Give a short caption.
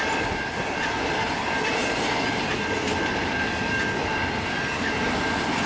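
Double-stack container freight train rolling past, its cars' wheels rumbling and clacking steadily on the rails, with a steady high tone underneath.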